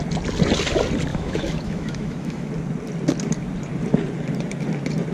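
A hooked trout splashing at the surface of the water's edge as it is brought in by hand, with a burst of splashing about half a second in and scattered handling clicks.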